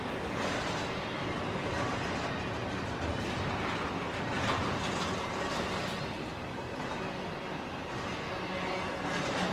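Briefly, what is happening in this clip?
BNSF double-stack intermodal train's container-laden well cars rolling past: a steady rumble of steel wheels on rail with repeated clicks and knocks as the wheels cross rail joints.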